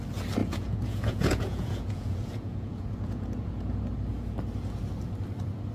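A few faint knocks and rustles of a cardboard box of wooden pieces being handled in the first two seconds, then only a steady low hum.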